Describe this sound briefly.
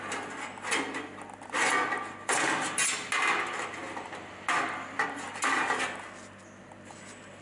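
Checkweigher's stainless-steel conveyor section being set onto its weighing frame and fitted by hand.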